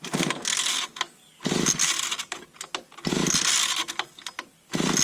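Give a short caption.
Stihl 015 two-stroke chainsaw being pull-started after fuel was squirted straight into the carburetor.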